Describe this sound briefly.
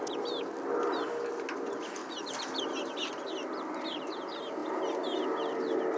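A flock of young chickens peeping continuously.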